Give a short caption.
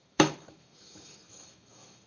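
Wooden rolling pin working dough on a wooden board.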